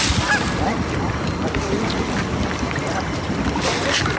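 Open-air ambience with faint voices, a brief rush of noise at the start and another about four seconds in.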